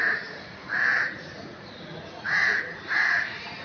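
A crow cawing four times: short, harsh calls about a second apart, with two close together in the second half.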